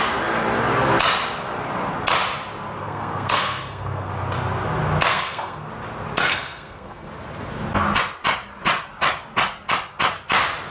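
Edgun Leshiy 2 semi-automatic PCP air rifle firing: six single shots about a second apart, then a rapid string of about nine shots at three or four a second. Each shot is a sharp crack that dies away quickly.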